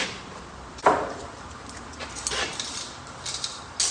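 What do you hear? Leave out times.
Saw chain and bar being lifted off a Stihl MS362 chainsaw.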